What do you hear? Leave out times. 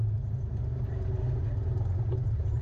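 Engine of a side-by-side UTV running as it drives a dirt trail, a low rumble that rises and eases with the throttle.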